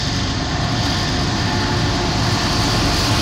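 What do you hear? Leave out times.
A GE ET44AC and a GE C40-9 diesel-electric locomotive passing close by at the head of a freight train, with a steady heavy diesel engine drone.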